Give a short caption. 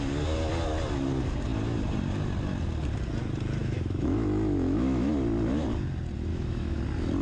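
Off-road dirt bike engine heard from on board during a hare scramble race, revving up and down again and again without a break.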